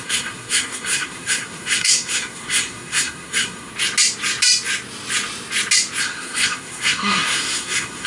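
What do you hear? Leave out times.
A hand ratchet working a seized bolt loose: a long, irregular run of sharp clicks, a few of them louder. The bolt is locked up by salt corrosion on the aluminum.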